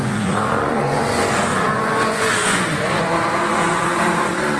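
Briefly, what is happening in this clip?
Motorcycles and other road traffic passing close by in a steady stream, engines running and revving, their pitch falling and rising several times as vehicles go past.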